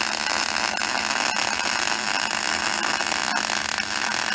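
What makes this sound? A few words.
MIG welder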